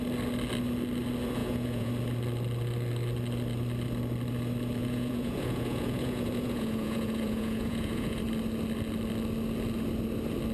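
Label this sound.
model airplane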